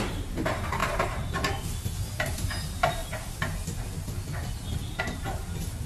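Chopped vegetables tipped into a hot frying pan sizzle, then a wooden spatula stirs them with repeated scrapes and taps against the pan.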